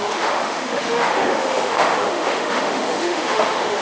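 Horse trotting on sand arena footing, its hoofbeats falling at an even rhythm, roughly one every three-quarters of a second, over faint background voices.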